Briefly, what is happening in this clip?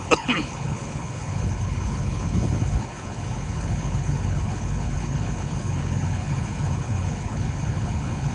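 Outdoor air-conditioning condensing unit running with a steady low hum from its compressor and condenser fan while it is being charged with R-410A refrigerant.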